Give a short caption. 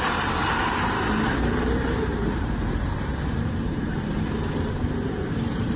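Road traffic heard from inside a car in slow, congested town traffic: a steady low engine rumble.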